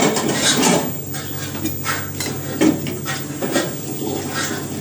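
Scattered knocks and clinks of kitchenware being handled: a large metal cooking pot and a metal tray, the loudest about a second in, over a steady low hum.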